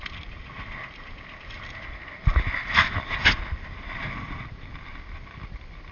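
Wind noise on the camera microphone, with a few knocks and scuffs around two and a half seconds in as the rider gets off the mountain bike and stands it up.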